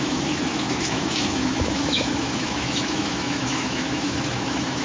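Water running and splattering in a tiled shower stall during a dog's bath, a steady hiss with a faint steady hum and a few small splashes.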